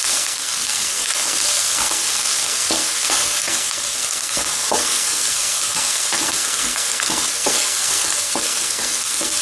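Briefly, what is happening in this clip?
Chopped okra sautéing in hot oil in a pan.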